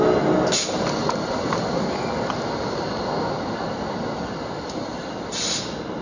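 NJ Transit commuter train at the platform: a steady rumble that slowly fades, with a whining tone that stops about a second in and two short air hisses, one about a second in and one near the end.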